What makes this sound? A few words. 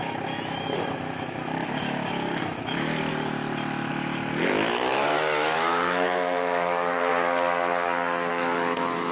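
motorcycle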